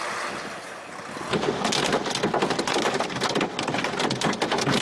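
A steady rush of wind and rain, then about one and a half seconds in, heavy rain starts hitting a hard surface close by in dense, irregular taps.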